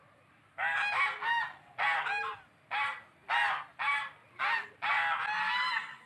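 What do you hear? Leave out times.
White domestic geese honking loudly over and over.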